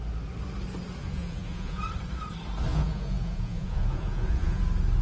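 Car driving along a road: steady engine and tyre rumble, growing louder over the last second or so.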